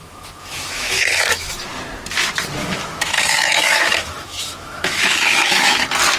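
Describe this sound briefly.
Trowel scraping wet mortar into the concrete reveal around a PVC window frame.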